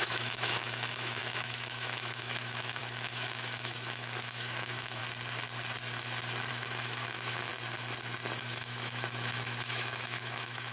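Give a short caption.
Stick-welding arc from a 7018 electrode laying a cover pass on a steel test plate.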